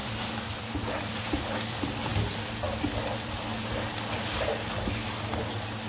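Chopped onions sizzling and crackling in hot oil in a kadhai as they are stirred, over a steady low hum.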